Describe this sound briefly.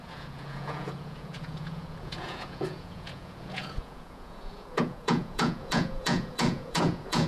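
Hammer tapping cheap steel nails into the plywood hull panels.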